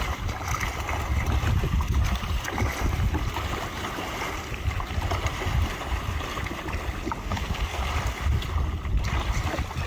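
Sea-Doo FishPro personal watercraft on open water: a steady rush of water and wind with an uneven low rumble.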